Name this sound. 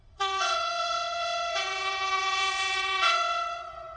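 train horn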